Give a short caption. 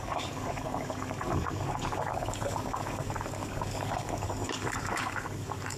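Pot of pork-bone and abalone soup at a strong boil, bubbles popping in a dense, irregular crackle over a low steady hum. The soup is nearly done after an hour and a half of boiling.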